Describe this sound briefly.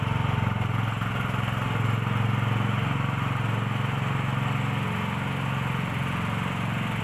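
Walk-behind concrete power trowel with a small air-cooled petrol engine, running steadily at working speed as its spinning blades float a fresh concrete floor.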